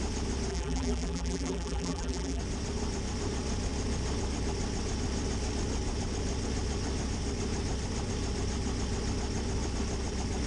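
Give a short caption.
Small single-seat helicopter running on the ground, its engine at a steady idle while the main rotor turns, giving a constant hum.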